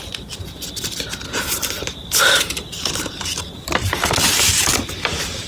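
Paper rustling and crackling as a small folded instruction leaflet is handled and unfolded. There are irregular crisp rustles throughout, loudest about two and a half seconds in and again between four and five seconds in.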